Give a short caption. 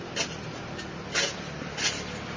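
A metal digging tool chopping and scraping into dry, hard-packed soil while a foundation trench is dug by hand: about a dozen sharp, uneven strikes.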